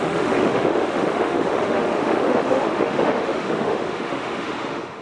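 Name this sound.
ambient noise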